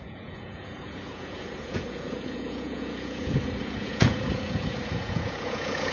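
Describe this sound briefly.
VW Sharan's 1.9 TDI (ASZ) four-cylinder turbodiesel idling steadily.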